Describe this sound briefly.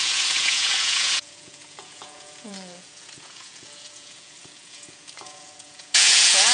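Salted fish frying in hot oil, sizzling loudly.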